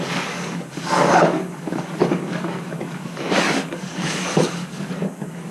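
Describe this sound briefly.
Cardboard box and clear plastic packaging being handled during an unboxing: scattered scrapes, rustles and knocks.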